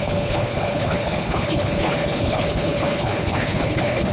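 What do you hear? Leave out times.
Rongkuai (RKM) automatic 3–6 mm wire mesh panel welding machine running and welding: a dense run of clicks and crackle from the welding heads over a steady hum and hiss.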